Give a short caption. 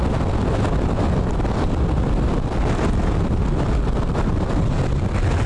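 Hurricane wind blowing hard across the microphone, a loud, unbroken rumbling noise, with heavy surf breaking beneath it.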